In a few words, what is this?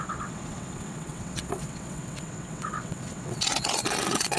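sand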